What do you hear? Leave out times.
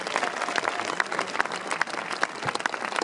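Crowd applauding: dense, irregular clapping from many spectators.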